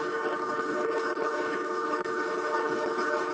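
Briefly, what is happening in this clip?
Multi-tone railway horn sounding long held blasts, a warning on approach to a road crossing.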